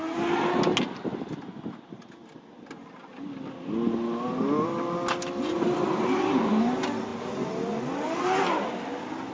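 A passing motor vehicle's engine rising and falling in pitch as it revs, with a few light metallic clicks.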